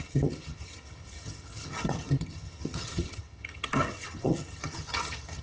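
Cardboard comic book mailer being handled and opened, tape pulled from it, with rustling and several sharp knocks, the loudest about three and a half seconds in.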